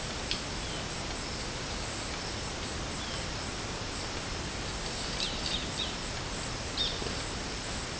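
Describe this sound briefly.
Loud steady hiss from a trail camera's microphone, with forest birds calling faintly through it.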